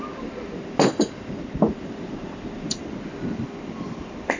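A few sharp clicks and clinks of a glass measuring jug with a metal spoon in it being handled and set down on a table, the loudest about a second in, with a smaller one just after and more near the middle and end.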